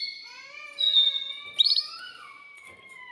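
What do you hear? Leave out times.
Domestic canary singing.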